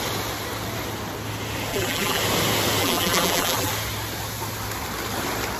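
Sea waves washing onto the beach, a steady rush that swells louder about halfway through as a wave breaks, then eases.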